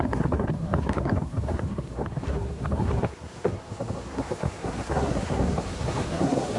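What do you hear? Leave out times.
Wind buffeting the microphone over the running outboard motor and rushing water of a boat underway at speed on choppy sea.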